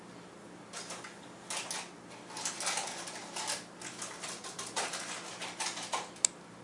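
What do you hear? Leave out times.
Irregular metallic clicks and scrapes of a utensil working sweetened condensed milk out of a tin can, in scattered bursts, over a faint steady hum.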